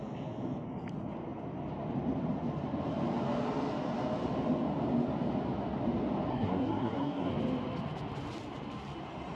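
Osaka Metro New Tram 200 series rubber-tyred automated guideway train pulling in and passing close by. Its running noise builds to a peak about halfway through, then eases.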